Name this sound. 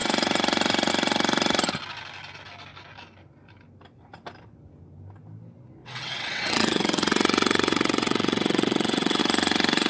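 demolition hammer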